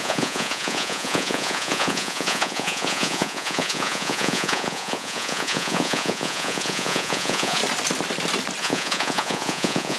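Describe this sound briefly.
Hailstones pelting a stone-paved terrace and a swimming pool in a heavy hailstorm: a loud, dense, continuous rattle of countless tiny impacts that does not let up.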